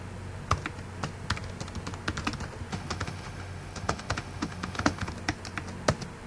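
Typing on a computer keyboard: quick, irregular keystrokes starting about half a second in and stopping shortly before the end.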